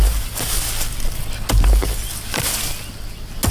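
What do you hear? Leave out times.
Hand hoe chopping into dry, grassy soil while digging planting holes.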